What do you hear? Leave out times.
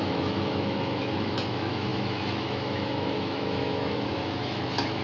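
Steady hum of a running fan, even and unchanging.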